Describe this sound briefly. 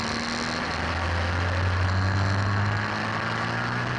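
BMW R1200S's boxer twin engine under way on a race track, its revs falling and rising again and again through the corners, under a heavy rush of wind and road noise.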